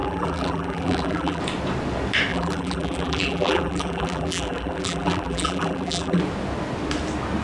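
A person chewing a mouthful of rice and mutton curry close to the microphone, with irregular mouth smacks and clicks.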